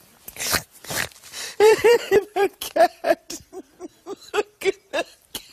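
A man laughing helplessly in a fast run of short wheezing bursts, about three to four a second, starting about one and a half seconds in and dying away near the end.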